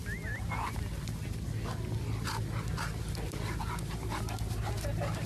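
Two dogs panting and huffing as they play-wrestle, with short scuffling noises.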